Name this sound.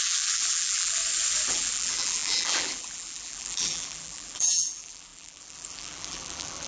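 sizzling oil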